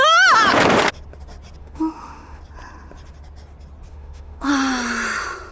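An anime voice actor's loud, wavering cry in the first second, its pitch rising and then falling, followed by a quiet stretch and a short falling sigh-like vocal about five seconds in.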